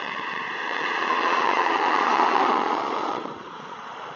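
Airbus A320-214's CFM56 jet engines running at low thrust as the airliner rolls along the ground: a steady jet whine and rush that swells to its loudest about halfway through, then drops off sharply a little after three seconds in.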